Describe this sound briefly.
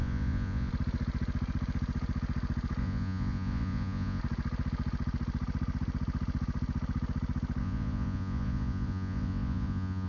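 Beta Alp 200's air-cooled single-cylinder four-stroke engine running steadily as the motorcycle is ridden, heard from on the bike.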